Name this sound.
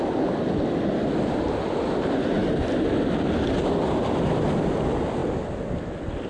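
ocean surf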